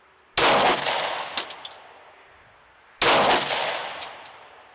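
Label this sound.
pistol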